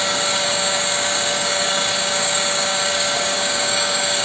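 Parkside PHLGA 20-Li A1 cordless heat gun running steadily at its 550 °C setting: a steady fan-motor whine over the rush of blown air, the motor turned down to its slowest speed for the hottest setting.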